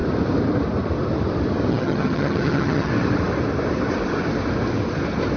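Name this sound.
water on car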